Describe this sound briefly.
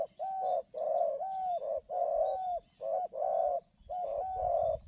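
Spotted doves cooing.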